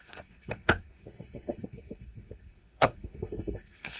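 Hands handling a laminated card and paper banknotes at a ring binder: a few sharp clicks, and about a second in a quick run of light ticks, about eight a second, for over a second.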